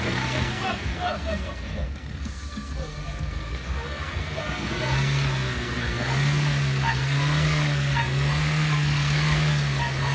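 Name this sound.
car engine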